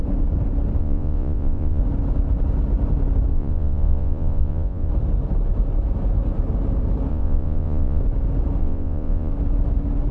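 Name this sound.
motorcycle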